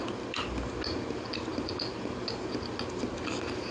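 Crunchy fried pork cracklings (torresmo) being bitten and chewed: irregular crisp crackles and clicks, a few a second, the strongest about half a second and a second in.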